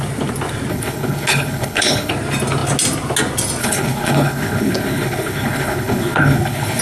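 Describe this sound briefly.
Hands patting a lump of maize-flour and bathua dough between the palms.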